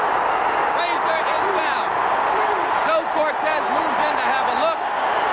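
Arena crowd roaring steadily as a heavyweight boxer is knocked down, with men's voices yelling over the roar.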